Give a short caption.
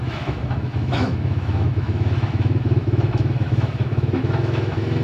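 An engine idling steadily.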